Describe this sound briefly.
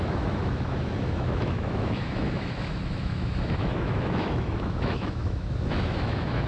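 Suzuki DR650RSE's single-cylinder four-stroke engine running while the motorcycle is ridden along the road, with wind buffeting the microphone.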